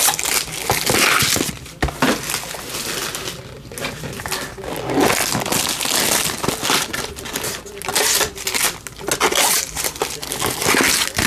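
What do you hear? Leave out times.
Plastic shrink wrap crinkling and tearing as it is stripped off sealed boxes of trading cards, with card packs rustling as they are handled and stacked. The crinkling comes in irregular bursts, some much louder than others.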